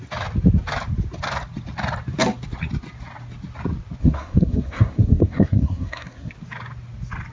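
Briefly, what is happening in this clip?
Horse cantering on a sand arena.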